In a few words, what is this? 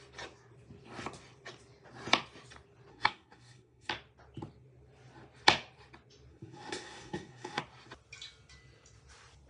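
kitchen utensils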